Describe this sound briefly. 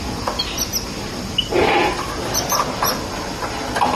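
Canaries at a nest giving faint, short high-pitched cheeps, often in quick pairs, several times. Soft rustles and a few light taps come from the birds moving in the cage.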